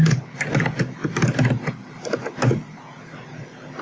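Typing on a computer keyboard: a run of irregular keystrokes that stops about three seconds in.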